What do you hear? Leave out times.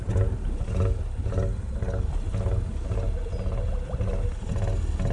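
Honda 520 ATV's single-cylinder engine running steadily as the quad wades through deep creek water.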